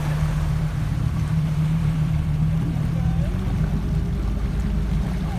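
Motorboat engine running steadily under way, with water rushing past the hull; the engine note steps up slightly a little past halfway.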